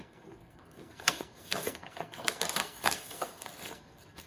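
Plastic pouch of brewer's yeast powder crinkling and crackling as it is opened and a measuring cup is dipped into it: a string of short, sharp crackles at irregular intervals.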